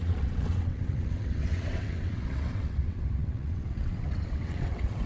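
Wind rumbling on the microphone, with small waves washing softly onto a sandy shore, one wash swelling about two seconds in and another near the end.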